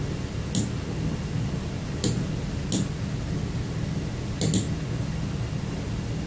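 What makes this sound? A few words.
computer mouse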